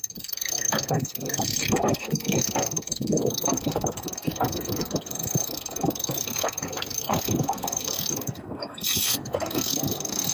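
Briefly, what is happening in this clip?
Irregular clicks, taps and creaks from the rigging, sheets and deck fittings of a Fountaine Pajot Helia 44 sailing catamaran working under sail.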